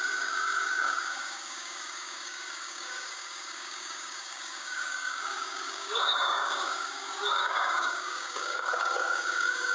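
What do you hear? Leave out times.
Peugeot car engine running under the bonnet, left running so the water pump's coolant circulation can be checked at the open bleed nipple.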